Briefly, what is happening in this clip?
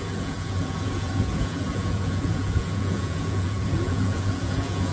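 Steady low motor hum of a film-transport machine winding a warped 8mm film slowly through a hand-held cleaning cloth.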